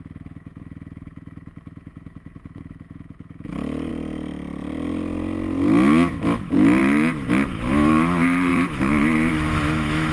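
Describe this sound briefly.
Motorcycle engine idling.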